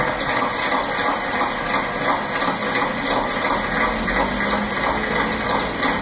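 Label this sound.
crowd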